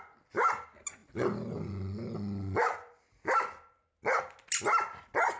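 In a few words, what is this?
dog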